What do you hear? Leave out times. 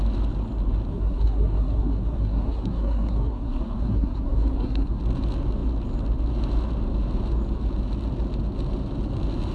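A car driving at expressway speed, a steady rumble of tyres and engine mixed with the noise of strong typhoon wind.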